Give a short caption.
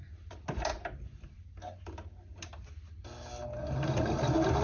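Sewing machine stitching around the edges of a paper playing card in separate runs.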